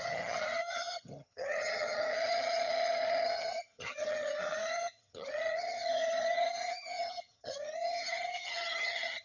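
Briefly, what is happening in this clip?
Wild boar squealing.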